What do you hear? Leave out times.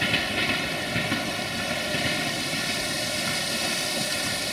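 Siemens Desiro VT642 diesel multiple unit moving off after passing, a steady diesel engine drone with wheel-on-rail noise slowly fading.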